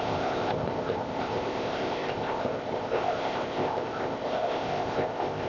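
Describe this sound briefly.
Kintetsu Utsube Line narrow-gauge (762 mm) electric train running, heard from inside the front car: a steady rumble of wheels on rail with clicks over the rail joints. A steady whine from its nose-suspended traction motors and gears comes and goes.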